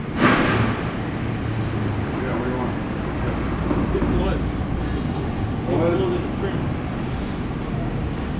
neoscenes: workers at the Argyll Cut
18 November 2009, 09:10